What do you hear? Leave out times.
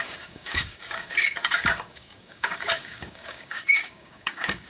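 Metal extension tubes and fittings of a vintage Nilfisk GA70 vacuum cleaner being handled and pushed together: irregular clinks, knocks and scrapes of metal on metal, with quiet gaps between.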